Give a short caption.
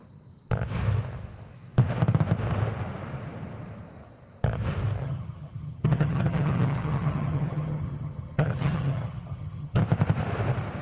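A 49-shot Gold Salute fireworks cake firing in volleys.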